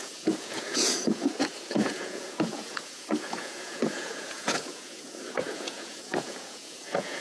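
A hiker's footsteps on a trail, steady and evenly paced at a little under one and a half steps a second, with a brief hiss about half a second in.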